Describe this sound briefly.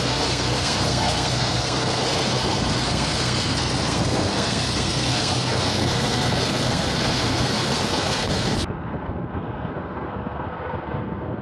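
A search-and-rescue helicopter hovering low overhead, its rotor and engines running steadily.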